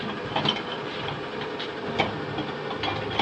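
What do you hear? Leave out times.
A steady machine hum, with a few sharp metal clinks and knocks as thick bee-feed paste is scraped off a mixer's beater with a metal tool and a large metal tub is handled.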